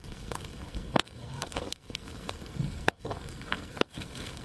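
Wood campfire crackling: a steady hiss broken by irregular sharp pops.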